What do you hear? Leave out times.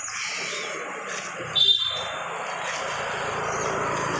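Street ambience.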